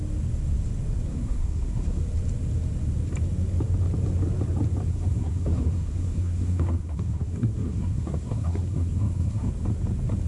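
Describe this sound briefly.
Steady low wind rumble on a ground-level action camera's microphone.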